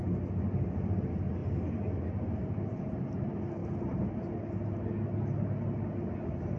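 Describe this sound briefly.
Inside a Volgabus-5270.GH city bus under way: a steady engine hum with road and cabin noise while the bus drives.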